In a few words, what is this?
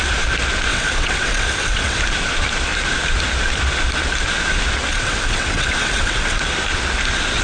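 footsteps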